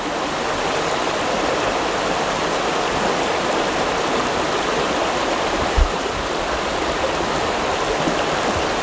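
Shallow river rushing and splashing over stones, fading in at the start and then running steadily. A brief low thump about five and a half seconds in.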